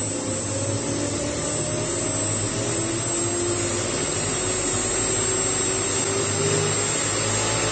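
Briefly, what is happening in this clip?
3D-printed axial flux brushless DC motor spinning a propeller.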